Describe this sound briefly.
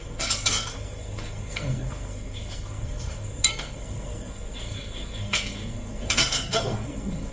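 Light, irregular clinks of cutlery against dishes during a meal.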